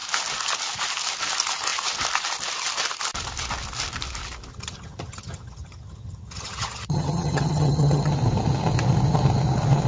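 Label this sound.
plastic glove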